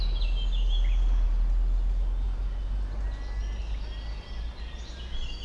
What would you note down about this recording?
08:13 Globocek, Ribniško selo, Maribor, (remote microphone: AOM5024HDR/ IQAudio/ RasPi Zero/ 3G modem